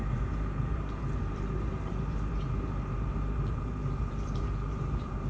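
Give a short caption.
Pneumatic leg-compression (pressotherapy) machine running, its air pump giving a steady low hum with a thin high tone above it while it feeds air through the hoses into the inflatable leg boots.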